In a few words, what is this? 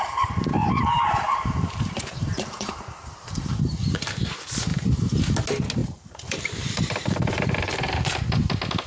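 handling noise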